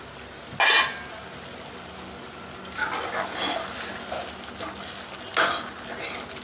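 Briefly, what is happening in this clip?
A metal spoon stirring thick curry gravy at a full boil in a metal kadhai, scraping around the pan.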